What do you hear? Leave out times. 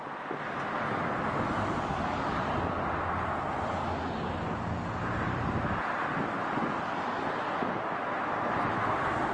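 Steady freeway traffic noise as cars roll past.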